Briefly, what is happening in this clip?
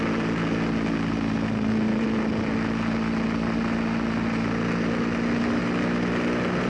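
Ducati sportbike's V-twin engine running hard at high revs with heavy wind rush, the engine pitch drifting up and down through acceleration and corners.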